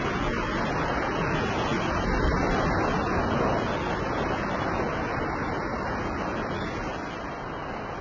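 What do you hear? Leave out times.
Small sea waves breaking and washing up a sandy beach.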